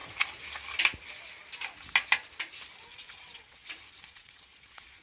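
Beagles eating bone scraps from a metal pan: irregular sharp crunches and clicks of chewing and licking, several close together about one and two seconds in.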